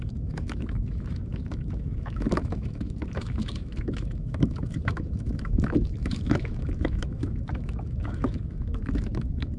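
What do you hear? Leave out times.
Steady low rumble of wind and sea on the microphone, with frequent small knocks and taps as small fish are unhooked from a multi-hook line and dropped onto the plastic deck of a sit-on-top kayak.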